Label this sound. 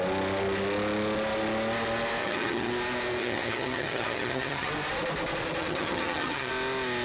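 car engine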